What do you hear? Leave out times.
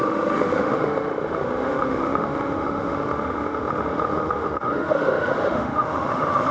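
Motorcycle engine running steadily while the bike is ridden along rough cobbled and dirt roads.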